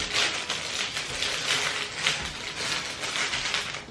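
Clear plastic packaging crinkling and rustling in irregular crackles as a plastic hard-shell laptop case is pulled out of it, easing off near the end.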